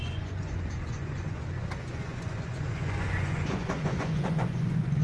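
Steady low engine hum, with a quick run of clicks or knocks about three and a half to four and a half seconds in.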